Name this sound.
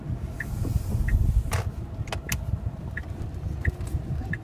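turn signal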